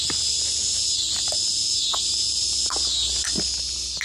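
Steady, high-pitched chorus of insects that swells and fades slowly, with a few short taps over it.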